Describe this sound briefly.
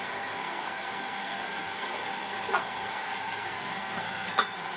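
Induction cooktop running at high power, its cooling fan giving a steady whirring hum. A few light clicks and taps break it, the sound of ghee being spooned into the empty non-stick pan.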